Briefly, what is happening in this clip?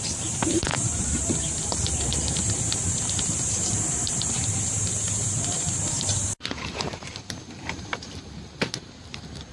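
Dry-twig campfire crackling, with sharp irregular snaps and pops over a steady high hiss.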